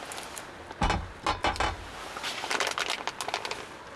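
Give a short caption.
Handling noise of a folding metal pocket stove being unfolded and set on a metal tray: scattered clicks and light metallic clatter.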